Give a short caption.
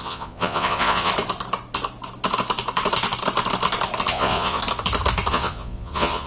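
Fast typing on a Corsair Strafe mechanical keyboard with Cherry MX Red linear switches.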